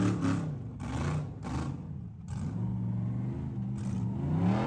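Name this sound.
engine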